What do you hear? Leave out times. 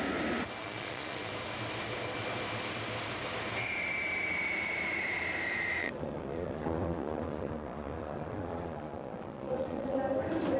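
Airport noise: a steady roar with a high jet-engine whine from an airliner at the gate.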